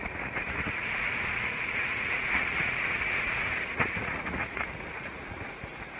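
Go-kart running at speed, heard from the driver's seat: a muffled, steady engine-and-wind noise with a few short knocks, the sharpest about three and a half seconds in.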